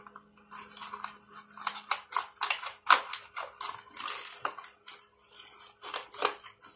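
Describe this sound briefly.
Cardboard and plastic toy packaging being opened by hand with a knife: irregular scraping, rustling and sharp clicks as the box is cut and the insert and plastic-wrapped parts are pulled apart.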